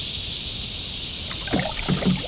Recording from packraft while paddling down Meramec River
Missouri, United States, 22 August 2021